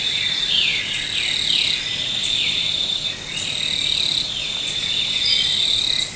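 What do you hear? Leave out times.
Tropical dry-forest canopy ambience.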